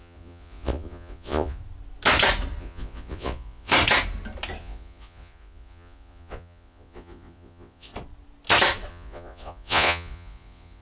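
Sharp knocks from work on wooden cupboards: two loud strikes about two and four seconds in and two more near the end, with lighter taps and clicks between.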